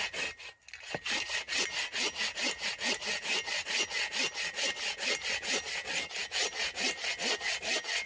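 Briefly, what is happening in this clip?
Bow saw cutting through a small birch log in quick back-and-forth strokes.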